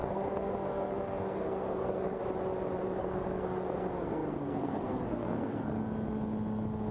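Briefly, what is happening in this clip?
Electric motor and propeller of an E-flite Carbon-Z Yak 54 RC plane in flight, heard from the onboard camera.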